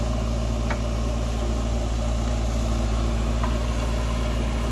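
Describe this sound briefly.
JCB 3DX backhoe loader's diesel engine running steadily as its backhoe bucket digs into a soil pile.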